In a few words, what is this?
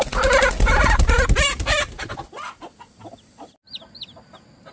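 chicken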